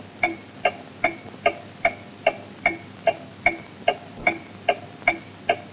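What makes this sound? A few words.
ticking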